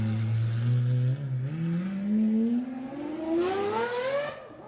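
Lamborghini Aventador SVJ's 6.5-litre V12 through a Gintani aftermarket exhaust, pulling away. The note is steady at first and dips briefly about one and a half seconds in. It then rises in pitch as the engine revs up for about three seconds, and cuts off sharply near the end.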